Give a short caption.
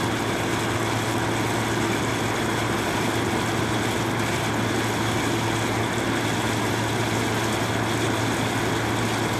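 Window air conditioner running: a steady, unchanging motor hum under the rushing noise of its fan.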